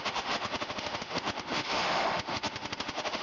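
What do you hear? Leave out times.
Paintball marker firing.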